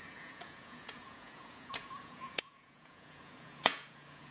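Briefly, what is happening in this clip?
Insects chirping steadily in rapid pulsing trills, with a few sharp clicks.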